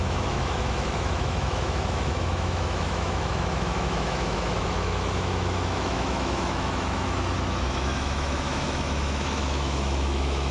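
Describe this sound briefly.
Old Russian tractor's diesel engine running steadily and hard, pulling a trailer heavily loaded with sugar cane through soft soil.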